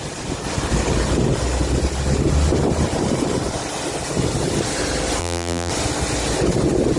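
Kärcher rollover car wash running empty, its large rotating brushes turning and water jets spraying over a low machine rumble. Wind buffets the microphone in uneven gusts.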